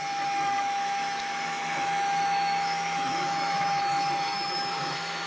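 Home-made gantry CNC router's 2.2 kW high-speed spindle running at a steady high whine while its small bit carves a 3D relief into wood, with an even rushing cutting noise underneath.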